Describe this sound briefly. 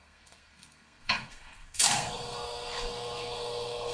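Liquid pouring and splashing from a pot into a cloth-lined metal drum.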